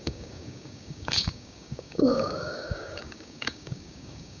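Handling noise from a small plastic case: a sharp click a little over a second in, then a short squeaky pitched tone lasting about a second, and a few lighter clicks.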